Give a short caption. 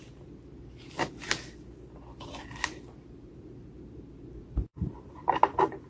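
Kitchen knife slicing through a stack of curly leaf lettuce on a wooden cutting board.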